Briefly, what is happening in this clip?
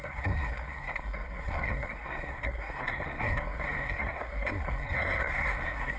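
Water rushing and splashing past the hulls of a NACRA F18 catamaran sailing fast, with wind buffeting the microphone in an uneven rumble.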